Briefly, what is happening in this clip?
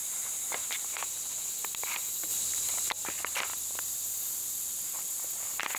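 Steady high-pitched chorus of insects, with a few sharp clicks and rustles close to the microphone.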